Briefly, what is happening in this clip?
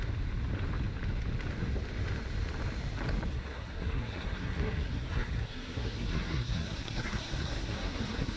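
Wind buffeting the microphone during a fast mountain-bike descent on a Giant Trance X 29, with a constant rattle of small knocks from the bike and tyres over rough dirt trail.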